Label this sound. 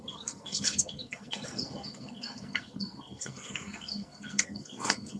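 chirping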